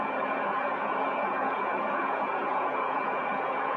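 Steady background hiss with a faint hum, unchanging throughout.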